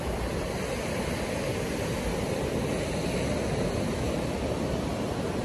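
Ocean surf breaking and washing up a sandy beach: a steady, even rush of low waves with a low rumble underneath.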